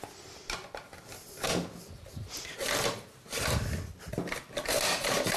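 Raw new carrots being grated by hand across a grater blade: a series of scraping strokes, about one a second, coming faster and louder near the end.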